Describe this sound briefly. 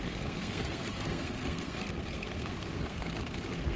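Car driving on wet streets in heavy rain: steady rain and tyre noise over the running engine.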